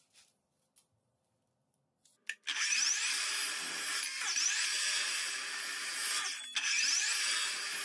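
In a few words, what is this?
chop saw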